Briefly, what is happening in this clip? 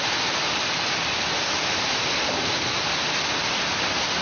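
Steady hiss of rain falling on a wet grass pitch.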